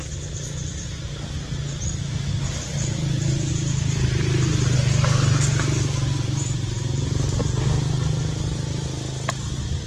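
A low motor-vehicle engine drone that grows louder about a third of the way in and eases off again, like a vehicle passing. Short high chirps repeat in the background, and a single sharp click comes near the end.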